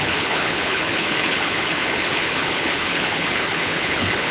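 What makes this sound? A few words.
rain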